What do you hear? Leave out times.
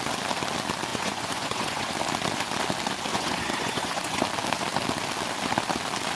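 Steady rain falling, a dense patter of individual drops ticking over a constant hiss.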